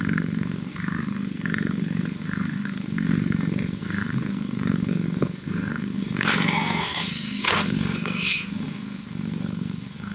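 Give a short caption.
Cat purring steadily, a low continuous rumble that pulses with each breath, from a Sphynx mother cat and her tabby kitten lying together.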